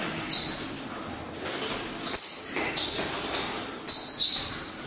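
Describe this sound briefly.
Shoe soles squeaking on a wooden floor as practitioners shift their feet during chi sao drills: about six short, sharp, high-pitched squeaks.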